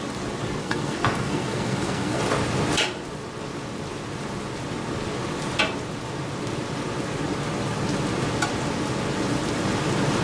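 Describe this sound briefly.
Pork chops frying on a flat griddle top, a steady sizzle, with a metal flipper now and then clicking and scraping against the griddle and its wire cooling rack.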